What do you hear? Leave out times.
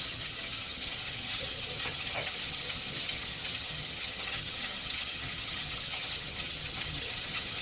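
Steady high-pitched hiss of background noise, with a few faint light clicks.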